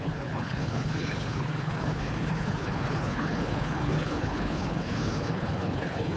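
Steady low background hum of a motor in the distance, with a few faint, short high chirps over it.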